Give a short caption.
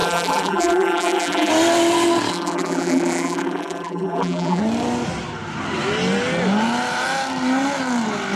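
Drift cars' engines revving up and down over and over as they slide, with tyre squeal and skidding noise underneath.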